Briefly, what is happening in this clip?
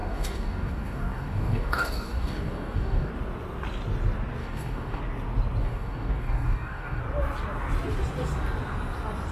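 Outdoor city ambience: a steady low rumble of traffic, with indistinct voices now and then and scattered light clicks.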